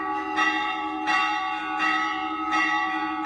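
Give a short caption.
Temple bells rung without pause during a Hindu aarti.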